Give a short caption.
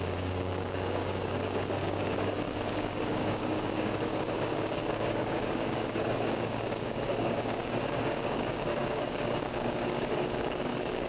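Honda K20 inline-four engine heard from inside the stripped Civic EG, running at steady, moderate revs under light throttle over steady road and wind noise.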